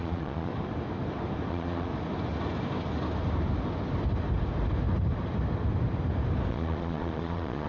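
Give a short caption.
Steady low rumble of the Ghan, a diesel-hauled passenger train, slowly growing louder.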